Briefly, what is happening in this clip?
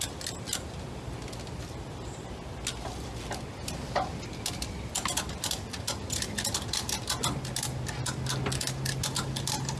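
Ratchet strap being cranked: bursts of sharp ratcheting clicks with short pauses between strokes, as the tightening strap draws a car's torque tube out of its housing.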